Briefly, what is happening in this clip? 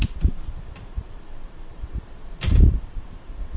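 Handling noise: scattered light clicks and knocks.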